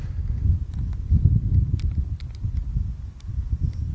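Wind buffeting the microphone outdoors, an uneven low rumble, with a scatter of faint light clicks from handling the camera's controls.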